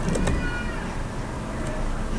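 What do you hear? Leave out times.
Typing on a computer keyboard.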